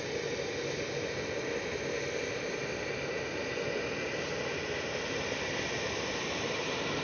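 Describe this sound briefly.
Electric trains moving through a large railway station: a steady rumble and hum.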